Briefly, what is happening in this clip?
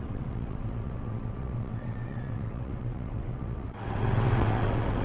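Steady running rumble inside a UP Express diesel multiple-unit train car.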